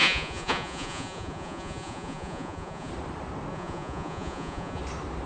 Nossa Senhora do Pópulo, Portugal - Biblioteca ESAD.CR
Recorded with TASCAM DR40